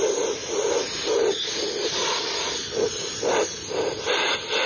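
Harbor Freight media blaster spraying compressed air and blasting media against a painted cast iron base: a loud, steady hiss while it strips the flaking paint.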